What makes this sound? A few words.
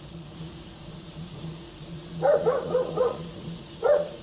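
dog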